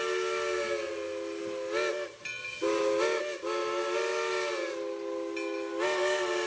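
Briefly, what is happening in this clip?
Steam whistle of a 2-8-0 steam locomotive sounding several long and short blasts for a grade crossing over a steady hiss of steam.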